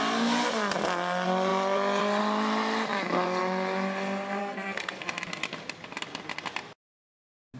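Rally car accelerating hard past the spectators, its engine rising in pitch, dropping with an upshift about half a second in and again a couple of seconds later, then fading as it pulls away. A quick run of sharp crackles follows before the sound cuts off abruptly.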